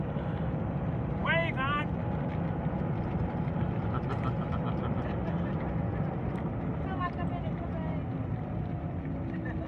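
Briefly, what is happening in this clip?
Steady low rumble and wind noise of a moving golf cart.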